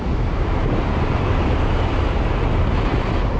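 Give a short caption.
Wind rushing over the microphone with road noise while riding an electric motorcycle at about 30 to 45 mph. The rush is loud and steady, and no engine note is heard.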